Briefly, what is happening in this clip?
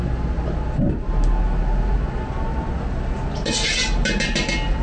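Cabbage and other vegetables sizzling as they are stir-fried in a wok over a gas burner, with the metal ladle repeatedly scraping and knocking against the wok.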